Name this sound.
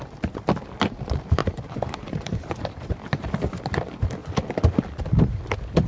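horse hooves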